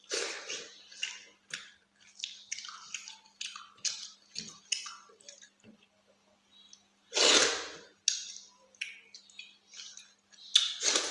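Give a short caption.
Close-miked wet eating sounds of rice and fish curry eaten by hand: a string of short smacks and clicks of chewing and lip-smacking, with a few louder, longer mouth sounds.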